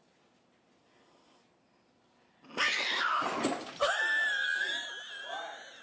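A cat, startled by a stuffed toy animal, bursts into a loud, noisy yowl about two and a half seconds in, with a sharp knock about a second later, then a long wavering cry that fades near the end.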